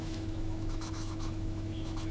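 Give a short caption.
Pen writing on the paper page of a small notebook: a run of short scratchy strokes as words are written out, over a steady low hum.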